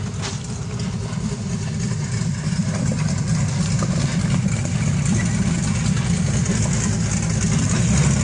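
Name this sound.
buggy engine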